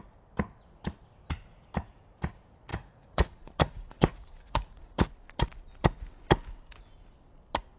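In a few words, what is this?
wood chopping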